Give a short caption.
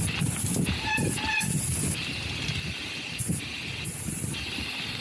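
Mountain bike rolling along a dirt trail: a steady low rumble of tyres and wind.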